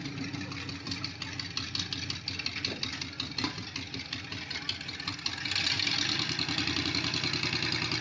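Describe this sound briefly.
Ford flathead V8 running through a short open side exhaust pipe.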